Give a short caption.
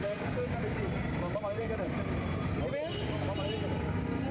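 Busy street ambience: steady traffic noise with several short vehicle horn toots and background voices.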